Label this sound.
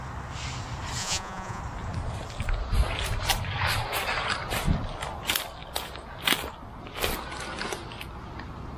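bird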